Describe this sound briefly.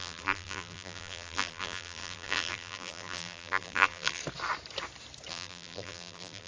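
A litter of 13-day-old Boston terrier puppies nursing from their mother: irregular wet suckling and smacking sounds, many small clicks at an uneven pace.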